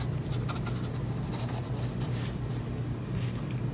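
Paintbrush strokes dragging paint across canvas, a faint repeated scratchy brushing from a slightly dry brush, over a steady low hum. A small click near the end.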